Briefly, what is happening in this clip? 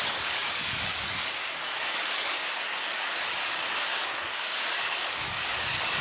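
Skis hissing and scraping over wind-rippled snow on a fast downhill run, mixed with wind rushing over the microphone.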